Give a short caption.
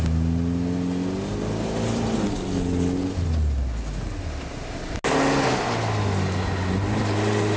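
A Suzuki off-road 4x4's engine running and revving up and down while the vehicle is winched up a steep climb on its front winch.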